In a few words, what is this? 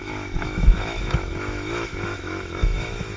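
motorcycle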